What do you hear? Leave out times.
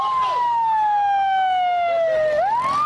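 Police-style siren wailing slowly.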